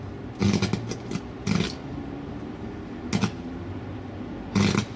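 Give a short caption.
Arc welder's electrode arcing on a router circuit board, burning into its chips.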